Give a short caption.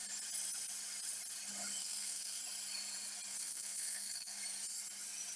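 A power tool working steel: a steady, high hiss over a low motor hum.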